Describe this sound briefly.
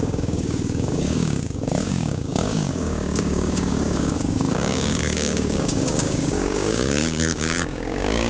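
Honda 400EX sport quad's single-cylinder four-stroke engine under way, its pitch climbing and dropping over and over as the rider works the throttle and shifts. There is a heavy low rumble of wind on the helmet-camera microphone.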